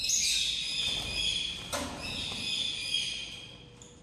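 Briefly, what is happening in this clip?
Lovebirds calling.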